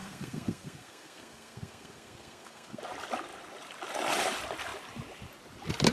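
Hooked blue catfish splashing and thrashing at the surface of the water in several bursts: one at the start, another about four seconds in, and more near the end.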